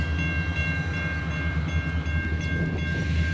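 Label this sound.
diesel locomotive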